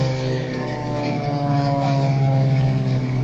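Propeller engine of a small single-engine aerobatic plane droning as it flies low overhead, its pitch sliding slowly downward as it passes.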